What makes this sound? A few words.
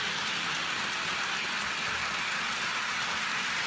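model train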